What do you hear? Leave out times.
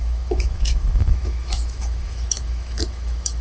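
Scattered light clicks and ticks of small plastic toy-brick pieces being handled on a wooden table.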